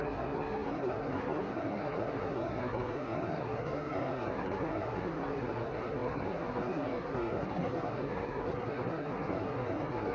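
Steady rushing noise of wind and water, even in level throughout, with one faint click near the end.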